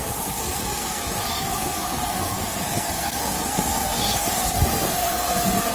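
LMS Stanier Class 5 'Black Five' steam locomotive hissing steam steadily, slowly growing louder.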